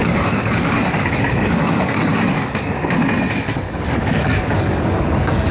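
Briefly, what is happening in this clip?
Passenger train coaches rushing past at speed, wheels clattering over the rail joints.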